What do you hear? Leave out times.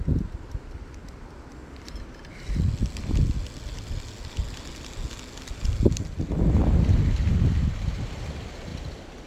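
Wind buffeting the microphone in gusts of low rumbling noise.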